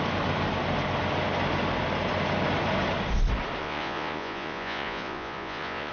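Semi-truck diesel engine running steadily, with one loud thump about three seconds in, after which the engine sound is quieter.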